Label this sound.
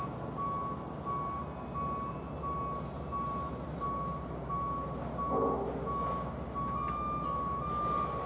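reversing alarm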